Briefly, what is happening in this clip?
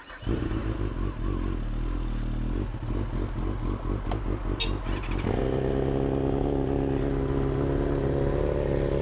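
Sport-bike engines.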